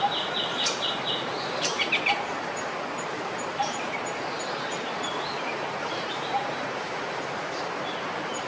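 Forest ambience with a steady background hiss and bird calls. A quick trill of about seven high notes comes in the first second and a half, a few sharp chirps follow around two seconds in, and fainter chirps come later.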